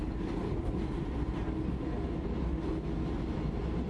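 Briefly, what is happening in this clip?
London Underground train running through a tunnel, heard from inside the carriage: a loud, steady rumbling running noise.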